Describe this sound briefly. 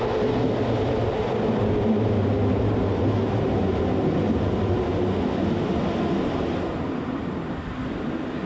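Rhaetian Railway passenger train running on the Bernina line, heard from outside a carriage window: a steady rumble of wheels on rail with wind on the microphone.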